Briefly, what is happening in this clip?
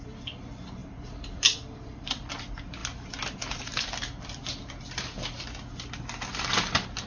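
Clear plastic bags crinkling, with small clicks and taps as lenses and safety frames are handled.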